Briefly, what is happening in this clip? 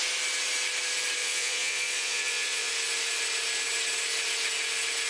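Angle grinder grinding excess metal off a rear engine mount, running at a steady high whine.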